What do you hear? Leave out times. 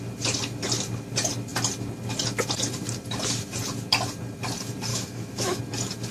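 Four-day-old puppies squeaking and whining in short, high, wavering cries, in two bouts.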